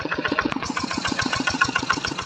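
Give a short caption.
Single-cylinder diesel engine of a homemade walk-behind hand tractor chugging.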